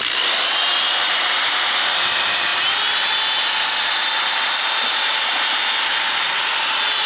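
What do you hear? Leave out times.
Rustling of a paper sand bag.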